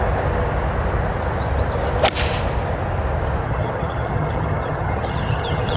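A golf iron striking the ball on a full approach swing: a single sharp crack about one and a half seconds in, over a steady background hiss.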